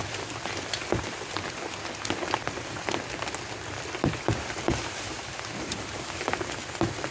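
Scattered sharp clicks and crinkles of a plastic raincoat and a handled stick snare, with light rustling of grass, as a person moves and resets a bird trap. The three loudest clicks come close together about halfway through.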